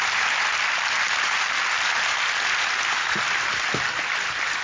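A large audience applauding, dying down slightly near the end.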